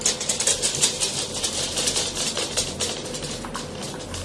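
Two miniature dachshunds' claws tapping quickly on a hard floor as they hurry to their food bowls, then softer, sparser clicks as they eat from the bowls.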